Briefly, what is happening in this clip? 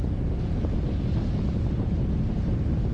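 Steady wind buffeting the microphone of a camera fixed to a parasail harness, a dense low rumble from the air rushing past in flight.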